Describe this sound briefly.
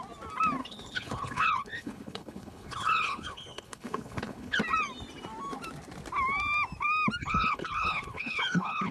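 A flock of gulls calling over one another at a feeding: many short, repeated calls overlapping in clusters.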